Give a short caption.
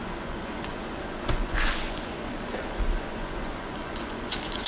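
A trading-card pack's foil-plastic wrapper being torn open and crinkled by hand.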